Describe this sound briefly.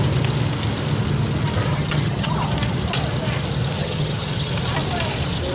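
Cubes of taro flour cake and egg sizzling steadily in oil on a large flat pan. Metal spatulas click and scrape against the pan now and then.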